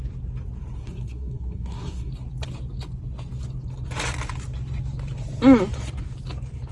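Close-up chewing of a bitten grilled chicken sandwich with lettuce and tomato, with soft crunching, over a steady low hum. A short vocal sound, the loudest moment, comes about five and a half seconds in.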